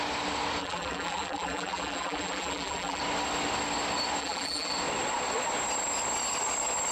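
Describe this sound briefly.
A mainline diesel locomotive running slowly while shunting.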